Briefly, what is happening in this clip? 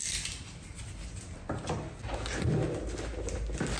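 Hands handling a vacuum-bagging setup: plastic bagging film rustling and clear plastic tubing being moved and pressed.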